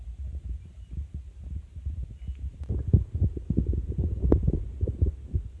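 Muffled low rumble of water moving against a phone microphone held underwater, with irregular low knocks that get busier and louder from about two and a half seconds in, and one sharp click about four and a half seconds in.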